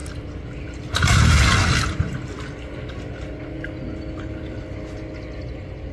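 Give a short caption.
Motorcycle engine starting.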